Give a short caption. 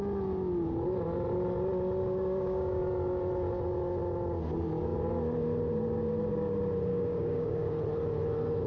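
Micro sprint cars' 600cc motorcycle engines, heard from the car's onboard camera.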